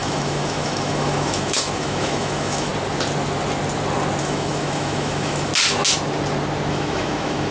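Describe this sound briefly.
High-voltage discharge from a microwave-oven transformer at about 2000 volts arcing through a 32-inch Hitachi plasma panel: a steady electrical hum with a hiss.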